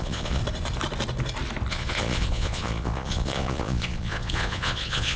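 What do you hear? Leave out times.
A knife sawing and scraping through a large sturgeon head, cutting out the gills, in many uneven rasping strokes.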